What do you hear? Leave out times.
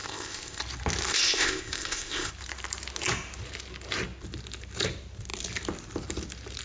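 Hands squeezing, kneading and stretching a large mass of sticky slime mixed with foam beads.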